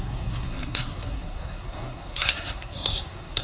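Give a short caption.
Metal spoon and fork clinking and scraping against a bowl of rice during eating.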